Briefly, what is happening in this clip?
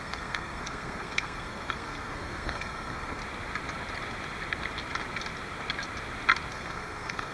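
Trekking pole tips clicking irregularly on a footbridge deck as a group walks across, with a steady rushing of river water underneath.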